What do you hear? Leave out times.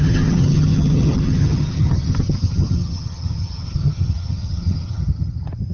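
Quadcopter drone's motors and propellers as it returns and descends to land on autopilot.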